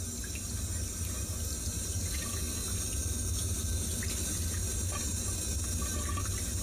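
Tap water running steadily from a sink faucet.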